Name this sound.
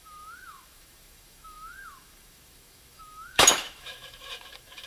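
toy gun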